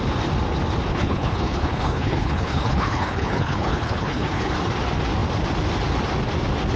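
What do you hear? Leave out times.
Racing kart running at speed on track: a loud, steady mix of engine and rushing noise with no breaks.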